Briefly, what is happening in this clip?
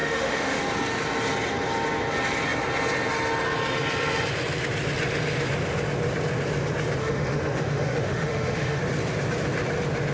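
Indian Railways diesel locomotive running, heard from inside its cab: a steady engine rumble with wheel and rail noise.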